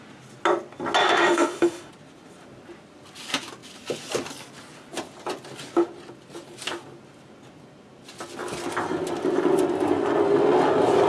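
Drinks cans clinking and knocking as they are set down on a sloping wooden board, then rolling down the board with a steady rolling noise that grows louder for about four seconds, ending in two sharp knocks.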